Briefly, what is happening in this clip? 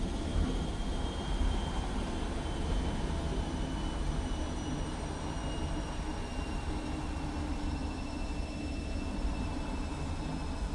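Irish Rail 8100 class DART electric multiple unit heard from inside its passenger carriage while running: a steady rumble of wheels on the track under a high motor whine.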